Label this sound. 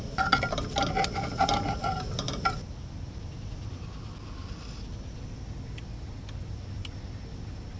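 spoon and pot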